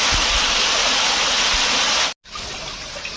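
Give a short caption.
Steady hiss of running water.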